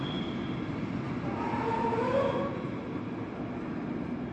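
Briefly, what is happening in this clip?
A train of container flat wagons and a passenger coach rolling past on the rails, with a steady rumble of wheels on track.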